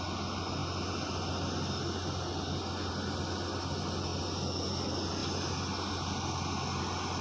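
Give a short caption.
Heavy diesel machinery running steadily with a deep, constant hum.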